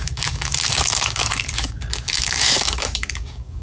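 Thin clear plastic wrapper crinkling and crackling as it is pulled off a small cardboard box of paper tickets, with paper handling mixed in. The crackling thins out and goes quiet near the end.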